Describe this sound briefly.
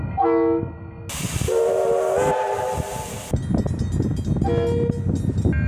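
Diesel locomotive horn giving short toots.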